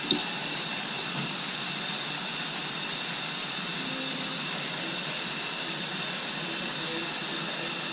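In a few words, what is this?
background hiss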